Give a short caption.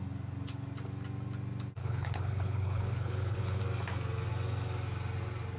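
Glossy magazine pages handled and flipped, with scattered light clicks and rustles over a steady low electrical hum.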